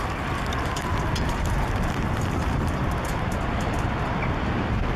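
Steady outdoor rumble and hiss, with a few faint scattered clicks and knocks.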